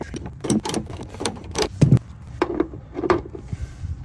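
Irregular metallic clicks and clinks of a hand ratchet and socket working a 10 mm bolt that spray-on bed liner has glued in, with a heavier knock about two seconds in.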